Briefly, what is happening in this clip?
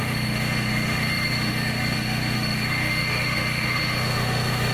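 Briggs & Stratton Storm Responder 5500-watt portable generator running steadily at constant speed, with no load on it yet because the generator breaker is still off.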